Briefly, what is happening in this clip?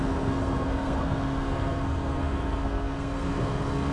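KTM EXC 125 two-stroke single-cylinder engine running hard at high revs in a high gear, its pitch climbing slowly as the bike gains speed, with wind rushing over the helmet camera.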